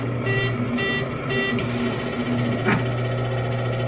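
Pressed-penny souvenir machine at work: a steady electric motor hum under beeps about twice a second that stop about one and a half seconds in, then a single sharp clack about three seconds in.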